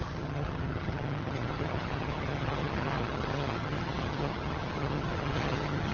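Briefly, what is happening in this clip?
Wind noise on the microphone: a steady low rumble and hiss with no distinct events.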